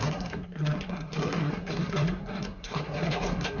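Hand-cranked Mutoscope viewer running, its reel of picture cards flicking past in a fast, continuous clatter over a low steady hum.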